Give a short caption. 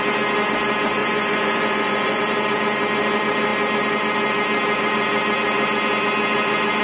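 CNC spindle with a 6 mm two-flute helical flat-end mill cutting a rotating wooden blank into a sphere. It makes a steady, even whine of many tones over a hiss of cutting.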